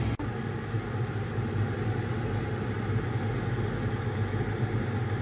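Steady low motor hum with an even hiss over it, broken by a short dropout about half a second in.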